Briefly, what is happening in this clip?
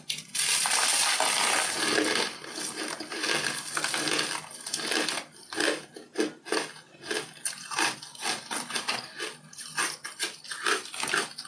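Soft freezer frost being bitten and chewed close up, a fast crunching.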